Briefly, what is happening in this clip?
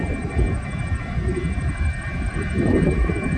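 Low rumble of TasRail TR-class diesel locomotives approaching slowly, under a 30 km/h heat restriction, with a few steady high tones over it.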